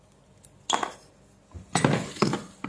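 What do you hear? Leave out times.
Small hard plastic and metal parts of an opened USB-C charger, including the circuit board, and tools being put down and shifted on a workbench.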